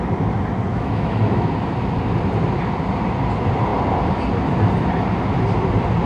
Soundscapes > Urban
keiosen to chofu st. 2
it`s a moment when train departing in chofu station in tokyo. keiosen.
1min, chofueki, keiosen, subway, tokyo, train, tube